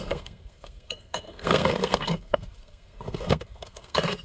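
Scraping, knocking and clattering as a large dum-sealed biryani pot is handled and carried. The longest burst of scraping comes about two seconds in, with shorter knocks near the end.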